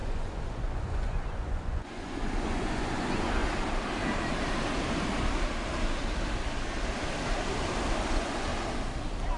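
Ocean surf breaking and washing onto a sandy beach, with wind rumbling on the microphone. About two seconds in, the sound suddenly shifts from a low wind rumble to a fuller wash of surf.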